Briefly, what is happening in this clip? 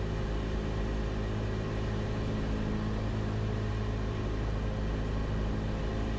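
Cessna 172's engine and propeller running in a steady drone on final approach.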